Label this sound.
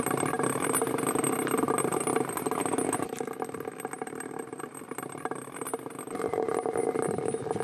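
machine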